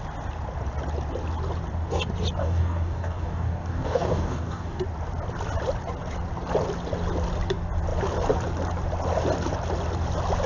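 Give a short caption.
Canoe paddles dipping and pulling through river water, with irregular splashing and trickling from the strokes and the moving hull, and a few sharp knocks.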